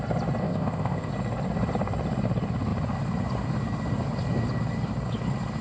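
Mi-8 twin-turbine helicopter hovering low, its main rotor chopping fast over a steady high turbine whine.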